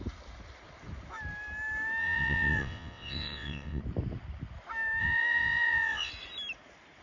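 Gulls calling: two long, level, drawn-out calls of about a second and a half each, with short sharp cries between and after them, over wind rumbling on the microphone.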